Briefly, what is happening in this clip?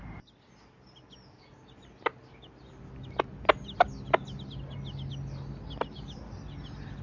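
Week-old Silkie chicks peeping, with many quick, high cheeps, beside their Silkie hen.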